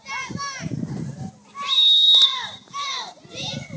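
Young children shouting and calling out during play, with one short, loud whistle blast about halfway through.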